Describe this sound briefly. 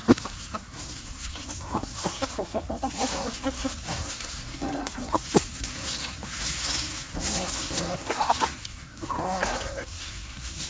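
Backyard chickens clucking as they forage.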